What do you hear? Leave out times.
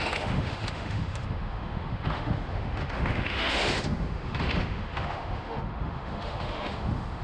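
Wind buffeting a camera microphone and tyres rumbling over a dirt trail as a downhill mountain bike rides fast through woodland, with frequent knocks and rattles from the bike.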